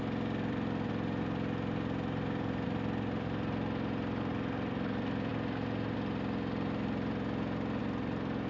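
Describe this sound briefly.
A small motorboat's engine running steadily under way.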